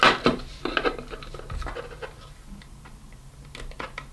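Two sharp clicks, then lighter scratching and tapping, as telephone wires are pushed into the tool-less terminals of an Openreach NTE5C master socket.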